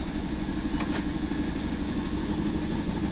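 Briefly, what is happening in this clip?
90-ton Chicago D&K press brake running idle with its drive motor on: a steady mechanical hum.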